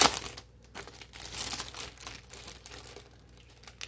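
Clear plastic packaging bag crinkling as it is opened and a planner cover is slid out of it: one loud crackle right at the start, then scattered lighter crinkles that thin out over the second half.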